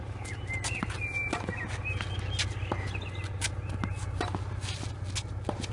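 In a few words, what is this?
tennis racket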